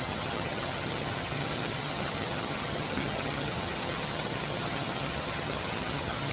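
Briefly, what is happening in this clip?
Waterfall plunging into a rock pool: a steady rush of falling water.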